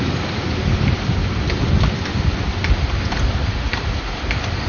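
Steady rain falling on standing floodwater, with single drops landing close by and heard as scattered sharp taps through the middle of the clip.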